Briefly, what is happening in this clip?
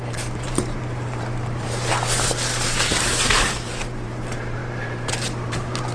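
A zippered hard case being opened by hand and binoculars lifted out of a white wrapping bag.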